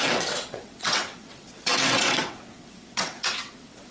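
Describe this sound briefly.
Hard 3D-printed plastic gel blaster parts set down one after another on a wooden tabletop.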